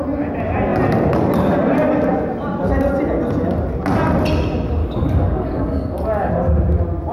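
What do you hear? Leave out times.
Floorball players shouting and calling to each other in a large echoing sports hall, over frequent sharp knocks of sticks on the plastic ball and footfalls on the wooden court.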